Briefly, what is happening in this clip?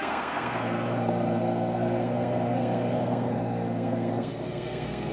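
Lamborghini Gallardo LP570-4 Superleggera's V10 engine idling steadily through its twin exhausts.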